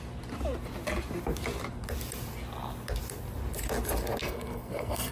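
Light clicks and taps of a plastic light-up flower pendant and its beaded necklace being handled and turned over on a table, with the sharpest clicks in the second half.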